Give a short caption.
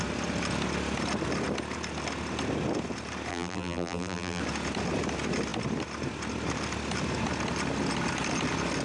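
Motorcycle running steadily along a rough dirt track, with constant rattles and knocks from the bumps.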